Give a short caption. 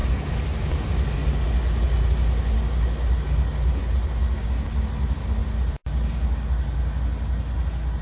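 Two CSX GE AC4400CW diesel-electric locomotives passing close by, their engines running under a steady heavy rumble.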